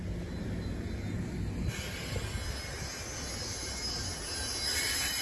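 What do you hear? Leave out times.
NJ Transit passenger coaches rolling through a curve, steel wheels rumbling on the rails.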